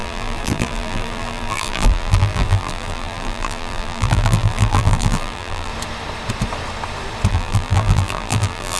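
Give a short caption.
Computer mouse clicks and keyboard typing: scattered sharp clicks over a steady low hum.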